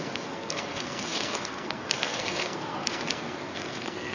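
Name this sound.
dry leaves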